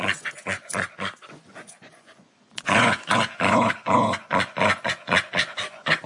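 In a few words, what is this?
dog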